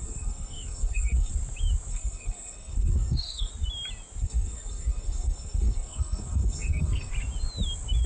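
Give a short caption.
Wild birds chirping: many short calls gliding up and down, scattered through the whole stretch, with a steady high-pitched hiss behind them.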